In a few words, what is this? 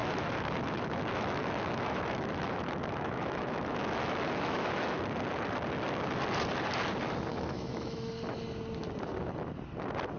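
wind noise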